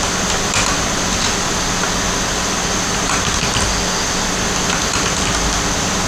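Computer keyboard being typed on: scattered, irregular key clicks, a few at a time, over a steady background hiss.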